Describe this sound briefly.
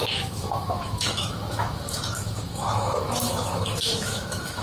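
Close-up eating sounds: wet chewing and lip smacks, with the squelch of fingers mixing rice and curry, as short irregular clicks and smacks over a faint steady low hum.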